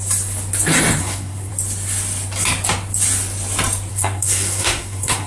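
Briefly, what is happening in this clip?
Steel knife blanks being handled and set down on a hard surface.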